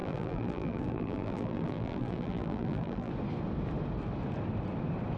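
Tornado wind roaring steadily and loudly, with no let-up: the storm sound of a film tornado.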